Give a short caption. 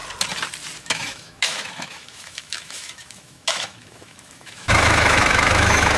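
Stones clinking and knocking as they are lifted and tossed aside by hand.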